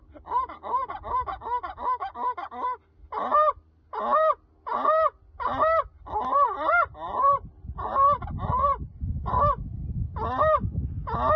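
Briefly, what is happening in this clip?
A man imitating geese with his voice alone, no call.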